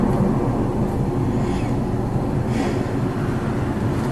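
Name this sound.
mechanical hum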